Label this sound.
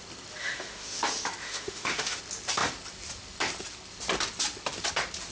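footsteps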